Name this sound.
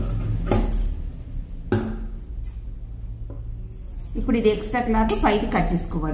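table clinks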